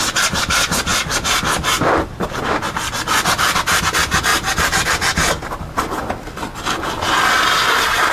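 Sharp straight-edged knife sawing through upholstery foam in quick back-and-forth strokes, filleting a layer off down to the vinyl backing: a soft, rapid rasping, several strokes a second, with a short break about two seconds in.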